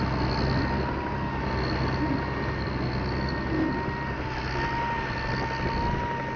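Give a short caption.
Fiat 451C tractor's diesel engine running steadily under load while pulling a Kongskilde cultivator through tilled soil, with a steady high whine over the engine note.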